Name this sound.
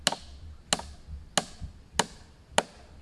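hand tool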